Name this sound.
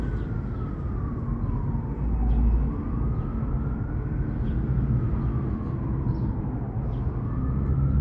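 siren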